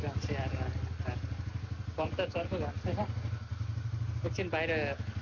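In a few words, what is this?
scooter engine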